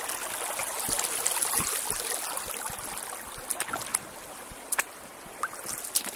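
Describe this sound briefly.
Shallow mountain stream running over rocks, a steady trickling and splashing.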